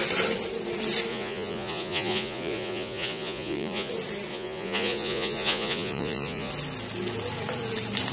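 Banana-leaf-wrapped fish parcels sizzling faintly in oil on a hot pan, with occasional light clicks as a metal spoon and tongs press and turn them.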